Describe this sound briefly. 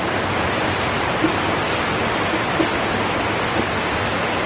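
Heavy rain falling steadily on wet paving, puddles and broad banana leaves, an even hiss with a few louder single drops.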